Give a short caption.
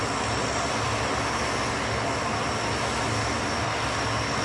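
Lockheed C-130 Hercules's Allison T56 turboprop engines running steadily on the ground: a constant drone with a high-pitched whine over it.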